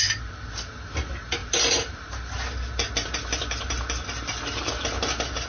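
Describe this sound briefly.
A metal utensil clinking against a small glass jar while stirring cornflour and water into a slurry.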